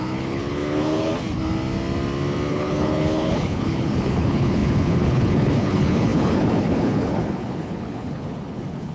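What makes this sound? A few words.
motorcycle engine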